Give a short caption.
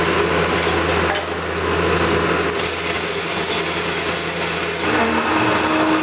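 Scotchman CPO 315 HFA-CNC automatic cold saw running at 130 RPM blade speed, cutting three 4-inch pieces from 1-inch stock.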